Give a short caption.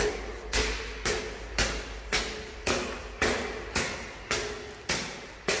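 Hard-soled footsteps climbing tiled stairs.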